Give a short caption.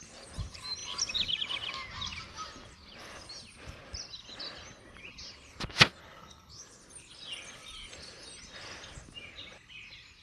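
Forest birds calling and chirping.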